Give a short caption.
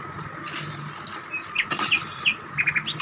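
A metal spoon scrapes and clinks against a stainless-steel pot as chicken is stirred into a thick masala, in scattered sharp knocks.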